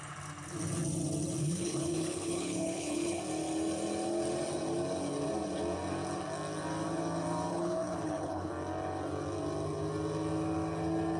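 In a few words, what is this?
car engine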